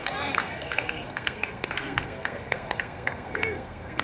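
A small crowd of spectators clapping and shouting: scattered sharp claps and short raised voices, which build right at the start and thin out toward the end.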